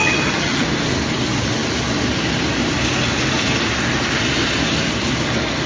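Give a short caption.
Food cooking in a stone-coated wok, stirred with a wooden spatula, over a steady low rumble.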